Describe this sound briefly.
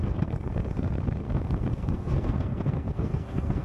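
Wind rushing over the microphone, with the motorboat's engine and water noise underneath, as the boat cruises at speed.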